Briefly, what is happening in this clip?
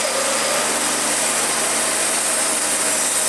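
Engine of a Wood-Mizer portable band sawmill running steadily.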